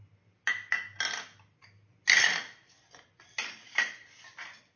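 Kitchen dishes and utensils clattering: three short bouts of knocks and scrapes with a faint ringing, the loudest about two seconds in.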